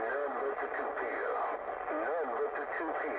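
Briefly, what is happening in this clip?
Cobra 148GTL CB radio receiving on AM channel 6 (27.025 MHz): several stations talking over one another at once, a loud, thin-sounding jumble of voices with no clear words.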